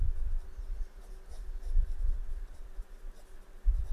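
Pen writing on a paper notebook page, a run of short scratching strokes over an uneven low rumble.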